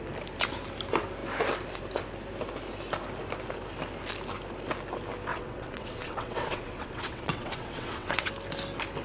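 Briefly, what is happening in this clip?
Two people eating mutton biryani by hand close to the microphone: chewing, lip smacks and many small sharp clicks and light crunches all through.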